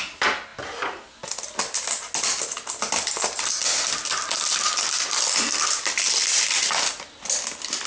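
Packaging being torn and crinkled: a cardboard blind box and the plastic wrapping around the vinyl figure inside are pulled open, making a dense run of crackling with many small sharp ticks.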